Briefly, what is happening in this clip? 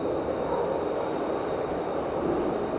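New Stadler-built Glasgow Subway train pulling out of the platform into the tunnel. Its rolling rumble grows steadily louder as it gathers speed, with a faint high whine that rises in pitch.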